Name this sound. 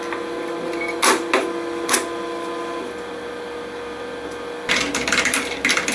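clicking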